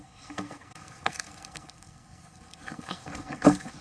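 Handling noise from lashing a bamboo pole to a metal paint bucket with rope: the rope scraping as it is pulled tight, and a few knocks, the loudest near the end.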